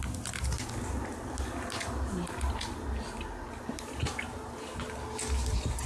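Someone chewing crunchy cereal close to the microphone: irregular crunches and clicks.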